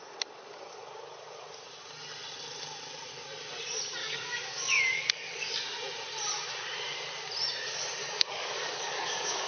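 Forest ambience: a steady, thin, high-pitched insect whine, with repeated short high calls that fall in pitch and a few faint clicks.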